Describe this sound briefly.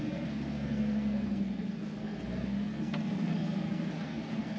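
A 4x4's engine heard from inside the cab while crawling slowly over rock.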